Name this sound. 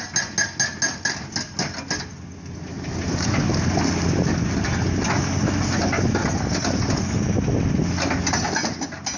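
hydraulic breaker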